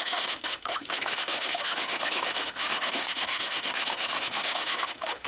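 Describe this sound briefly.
Eggs being cracked against an aluminium bowl, with scattered light knocks and clicks.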